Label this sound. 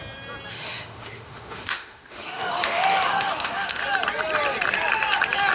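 baseball bat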